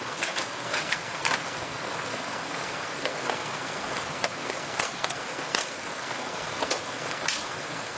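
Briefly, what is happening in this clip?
Steady rain hiss.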